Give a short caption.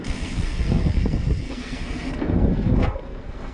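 Mountain bike ridden along a dirt trail: wind rumbling on the bike-mounted microphone, with many short knocks and rattles as the bike goes over bumps.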